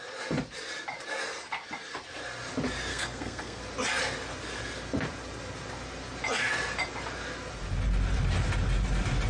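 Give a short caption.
Iron dumbbells clinking and knocking during lunges.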